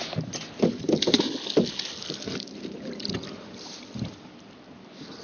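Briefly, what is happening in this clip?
Handling noises aboard a small boat.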